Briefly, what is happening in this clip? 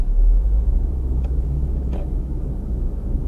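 Car driving, heard from inside the cabin through a dashcam: a steady low rumble of engine and road noise.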